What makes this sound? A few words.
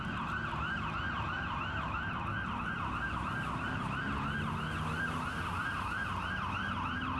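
ambulance siren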